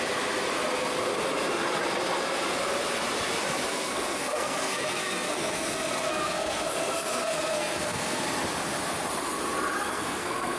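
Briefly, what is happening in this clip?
MTR MLR (Metro-Cammell) electric multiple unit pulling out and gathering speed: its traction motors whine in rising pitch over the steady noise of wheels on the rails.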